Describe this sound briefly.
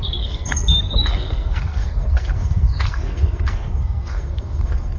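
Footsteps on a woodland dirt path, with a few short bird chirps scattered through, over a steady low rumble on the microphone.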